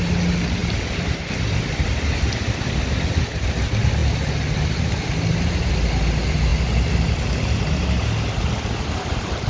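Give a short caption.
Outdoor water fountain splashing steadily, with an uneven low rumble underneath.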